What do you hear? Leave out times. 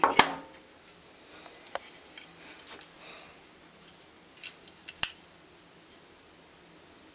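Metal parts of a Stanley No. 113 compass plane handled and fitted by hand: scattered clicks, taps and light clinks of small metal pieces.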